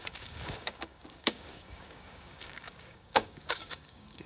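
Sharp metal clicks and clinks of a tool working a casement window's operator arm loose from its track on the sash. The loudest click comes about three and a half seconds in, followed by a short rattle.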